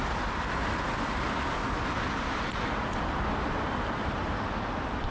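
Steady road traffic noise from cars driving along a city street, with two brief faint clicks about two and a half seconds in.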